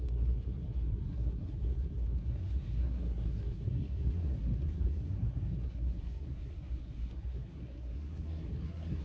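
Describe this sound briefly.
Steady low rumble of a car's engine and tyres on a wet road, heard from inside the cabin while driving.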